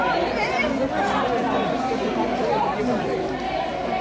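Overlapping chatter of a crowd walking past, many voices talking at once with no single speaker standing out.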